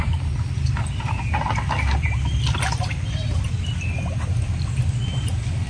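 Small splashes and slaps of water as wels catfish take food at the surface of a muddy pond, over a steady low rumble, with a few short high chirps.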